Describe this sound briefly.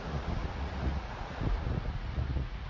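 Small waves breaking and washing up a sandy beach in a steady rush, with wind buffeting the microphone.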